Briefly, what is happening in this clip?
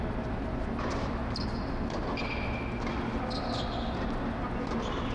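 Tennis rally.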